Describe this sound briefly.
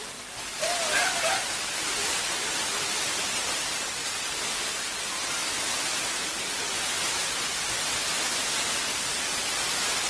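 A loud, steady rushing hiss.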